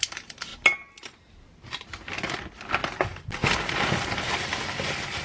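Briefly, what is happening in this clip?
Kitchen handling sounds.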